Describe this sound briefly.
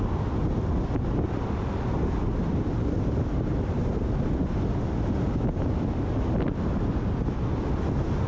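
Steady low rush of wind and road noise from a moving car, with wind buffeting the microphone of a suction-cup-mounted camera.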